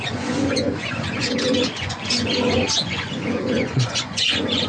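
Zebra finches calling: scattered short, high chirps that become louder and more frequent in the last second and a half.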